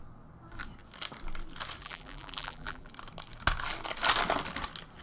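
Foil wrapper of a Panini Prizm football card pack crinkling in the hands and being torn open, with a sharp crack about three and a half seconds in and the loudest crackling just after it.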